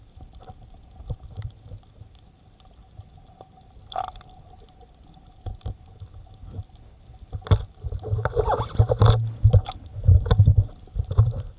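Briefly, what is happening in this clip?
Water sloshing and gurgling around a camera's dive housing as it moves at and under the surface, in irregular bursts.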